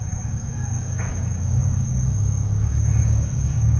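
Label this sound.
rooster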